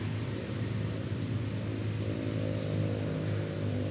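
Road traffic: a motor vehicle engine running steadily, its hum growing a little stronger about halfway through.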